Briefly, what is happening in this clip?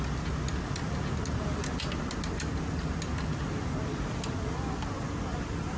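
Open-end spanner working a motorcycle's swingarm chain-adjuster bolt and nut, giving sharp metal clicks.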